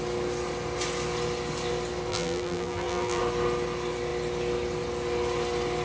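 Aquarium aeration: a steady hum from the air pump, with the hiss of the air stone's bubble stream and a few faint ticks.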